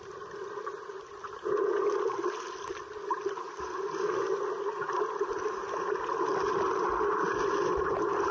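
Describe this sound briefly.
Underwater sound through a camera's waterproof housing: a muffled rush of water with a steady drone and scattered bubbly clicks and pops.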